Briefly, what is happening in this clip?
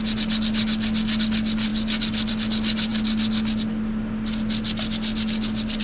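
A thin metal rod is rubbed back and forth on fine aluminium-oxide sandpaper in quick, even scratching strokes.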